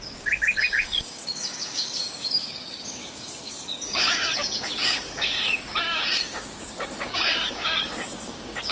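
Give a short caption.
Several songbirds chirping and trilling, with quick runs of repeated high notes.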